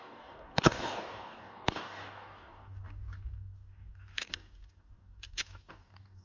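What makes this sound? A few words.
pistol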